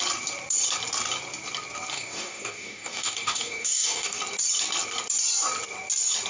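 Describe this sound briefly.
Metal spatula scraping and stirring cashews around a kadhai as they fry in butter, the nuts clattering against the pan in irregular strokes.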